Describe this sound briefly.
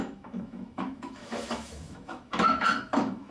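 Gouge cutting a large wooden bowl blank spinning on a Oneway lathe.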